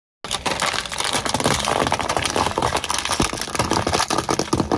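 Rapid crunching and crackling of brittle things being crushed under a car's tyre, starting about half a second in with many close snaps and cracks.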